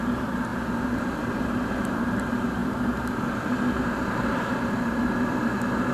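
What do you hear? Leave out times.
Motorcycle engine running steadily while riding at cruising speed, with wind and road noise.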